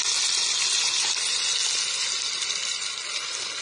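Cornmeal-battered bowfin nuggets frying in oil heated to about 350 degrees in a cast-iron pot. It is a steady sizzle with many small pops that slowly fades.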